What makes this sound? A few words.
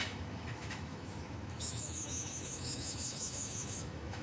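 hiss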